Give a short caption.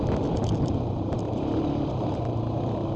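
Off-road motor vehicle engines running under heavy wind noise on the microphone, loud and rough.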